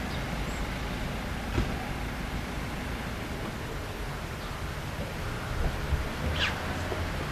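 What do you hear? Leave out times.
Outdoor ambience with a steady low rumble and a few short, high, falling bird chirps.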